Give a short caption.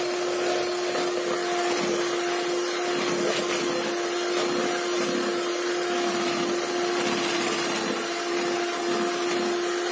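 Electric hand mixer running steadily, its beaters whipping butter and powdered sugar into buttercream in a plastic bowl.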